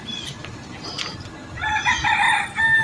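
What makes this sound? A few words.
rooster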